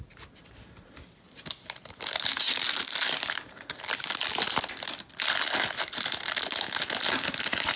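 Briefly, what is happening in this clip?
Foil wrapper of a Topps baseball card pack being torn open and crinkled by hand.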